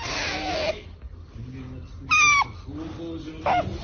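Asian small-clawed otter calling while it is stroked: a breathy whine in the first second, then two short, high squeaks, the louder about halfway through and a shorter, lower one near the end.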